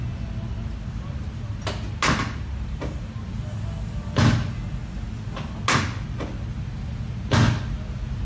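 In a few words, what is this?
knock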